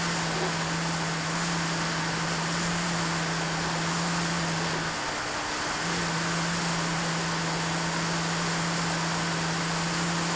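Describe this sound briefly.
Radio-controlled model aircraft's motor and propeller holding a steady hum under heavy wind rush on the onboard microphone.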